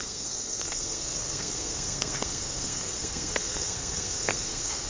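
Cicadas buzzing steadily in a high, even drone, with a few scattered footsteps on dirt.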